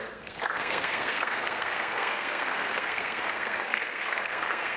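Audience applauding, starting about half a second in and continuing steadily.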